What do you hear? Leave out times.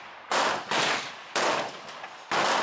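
Gunshots from neighbouring shooters' firearms.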